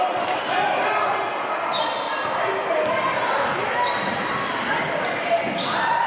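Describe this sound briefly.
Basketball dribbled on a hardwood gym floor during a game.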